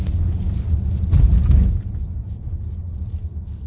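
Low, steady road and engine rumble inside the cabin of a Volkswagen Teramont SUV as it slows down. A louder low rumble swells for about half a second around one and a half seconds in.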